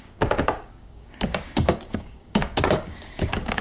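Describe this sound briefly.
Typing on a typewriter-style keyboard with round keycaps.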